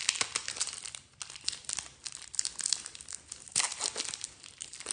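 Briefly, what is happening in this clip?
Plastic packaging and small plastic containers being handled, opened and emptied.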